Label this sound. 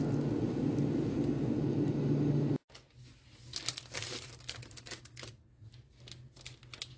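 plastic wrapper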